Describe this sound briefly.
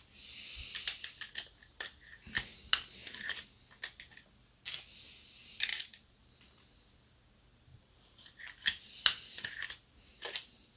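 Loaded 7.62x39 brass rifle cartridges clinking against one another as they are handled and set down on a towel: a string of sharp, bright clicks, several with a short ring, between soft rustling.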